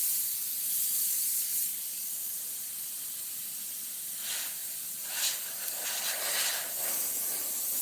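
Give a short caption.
Pressurized air hissing steadily out of an air-bearing spindle.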